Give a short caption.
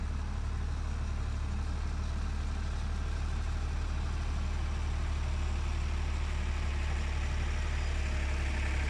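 Ford 3600 farm tractor's three-cylinder diesel engine running steadily under load while skidding a log, getting louder as the tractor comes close.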